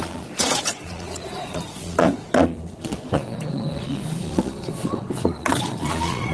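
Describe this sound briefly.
Kitchen knife chopping on a wooden chopping board: a few irregular knocks.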